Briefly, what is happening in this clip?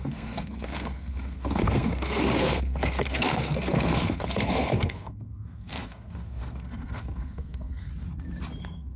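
Cardboard box and packing material rustling and scraping as parts are rummaged out by hand.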